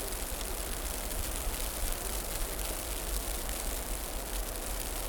Snow falls on my umbrella as I record the chiming of the bells.Recorded with Zoom H4n.